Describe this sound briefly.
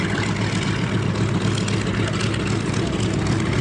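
Piston aircraft engines running steadily at idle and taxi power, with a deep, even hum: a twin-engine B-25 Mitchell bomber taxiing out, and a single-engine trainer's propeller turning close by.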